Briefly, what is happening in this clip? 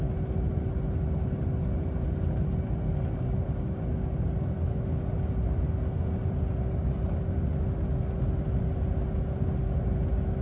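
Boeing 757-232's Pratt & Whitney PW2037 turbofans at takeoff power, heard inside the cabin over the wing: loud, steady engine noise with a deep rumble.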